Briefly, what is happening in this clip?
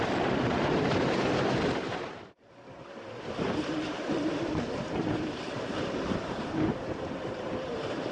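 Strong wind buffeting the microphone over choppy water, with waves slapping and washing against a concrete embankment.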